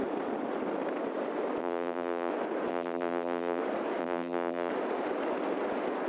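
Steady rush of wind and road noise from riding along on a motorcycle, with no distinct engine note standing out. It cuts off suddenly near the end.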